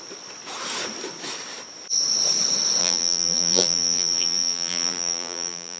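An insect's steady high-pitched buzz on one even tone, coming in suddenly about one and a half seconds in and fading out near the end. Faint rustles and a light knock or two of handling are heard under it.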